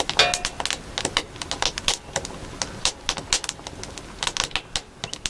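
Fire crackling in a small metal stove: irregular sharp snaps and pops, several a second, thinning out and fading near the end.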